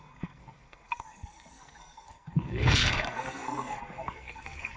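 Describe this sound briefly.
A diver breathing through a regulator underwater.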